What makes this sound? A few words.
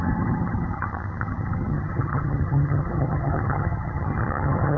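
water splashing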